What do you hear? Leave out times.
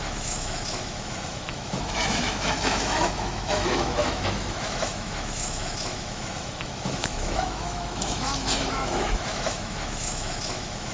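Indistinct voices of people talking at a distance, over a steady noisy outdoor background.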